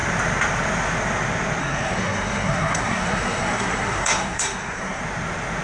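Steady low background hum with two sharp clicks a quarter-second apart about three and a half seconds in.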